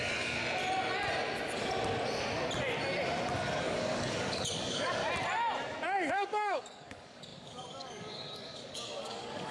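Basketball being dribbled on a hardwood gym floor, with crowd chatter echoing in a large hall. A quick run of sneaker squeaks on the court comes about four and a half to six and a half seconds in and is the loudest sound.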